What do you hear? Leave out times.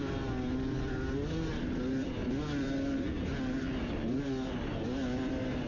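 Kayo KT250 two-stroke dirt bike engine being ridden hard, its pitch climbing and dropping over and over as the throttle is opened and chopped through the track's corners and jumps.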